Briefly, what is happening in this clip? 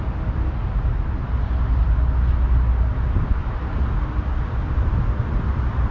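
Wind buffeting the microphone: a continuous, unsteady low rumble.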